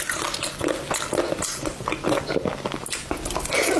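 Close-miked eating sounds: biting and chewing a sauce-glazed chicken drumstick, in quick irregular clicks and smacks, with a louder bite near the end.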